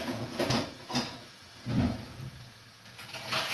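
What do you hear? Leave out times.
Several short knocks and scrapes, spaced apart.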